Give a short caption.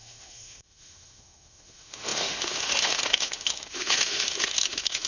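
Boiled freshwater mussels being handled in the pot.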